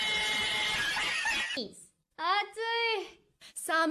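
A loud, harsh scream lasting under two seconds that cuts off abruptly. After a brief pause, a high-pitched woman's voice says two short words.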